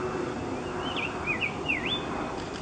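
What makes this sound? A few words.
grosbeak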